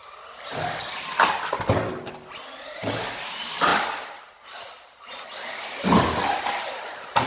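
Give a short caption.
Electric RC monster truck's motor whining in repeated bursts, rising and falling in pitch as it speeds up and slows, with its tyres on a concrete floor and hard thumps as it lands off a ramp.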